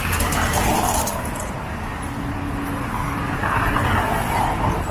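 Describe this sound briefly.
City street traffic: cars driving past with a steady low rumble that swells and eases.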